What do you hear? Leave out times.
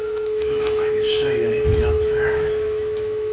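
A steady high-pitched hum, one unbroken tone.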